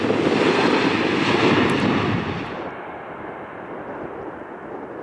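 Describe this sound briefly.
Boeing 747 freighter's four jet engines running loud as it touches down and rolls out, a steady deep rushing noise.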